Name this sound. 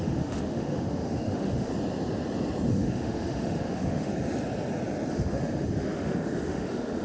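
wind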